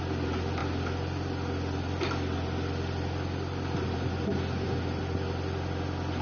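Tractor engine running steadily, driving the hydraulic crane of a forestry log trailer. Two sharp knocks come about two and four and a half seconds in.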